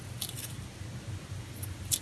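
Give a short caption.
A rabbit gnawing a pinecone: sharp little crunches and snaps as her teeth bite into the dry cone scales, coming singly and in short clusters over a quiet background.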